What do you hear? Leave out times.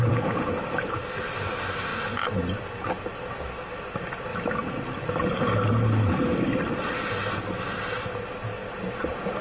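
Scuba diver breathing through a regulator underwater.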